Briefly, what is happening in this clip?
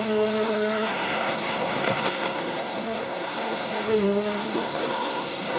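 Upright bagless vacuum cleaner running on carpet.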